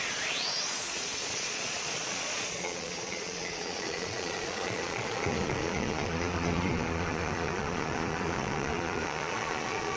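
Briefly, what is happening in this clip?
Nine-cylinder marine diesel generator starting on its test run after a cylinder head replacement.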